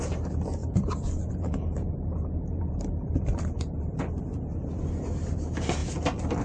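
Picture book being handled and its pages turned, giving scattered soft rustles and light taps, the sharpest near the end, over a steady low hum.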